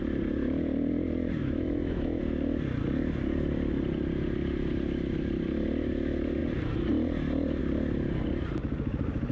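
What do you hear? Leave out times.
KTM 350 EXC-F's single-cylinder four-stroke engine pulling under load off-road, its revs rising and falling with the throttle.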